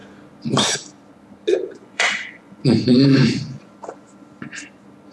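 A man's short wordless vocal sounds and breathy exhalations, about five bursts, the longest a voiced sound a little after two and a half seconds in, over a faint steady hum.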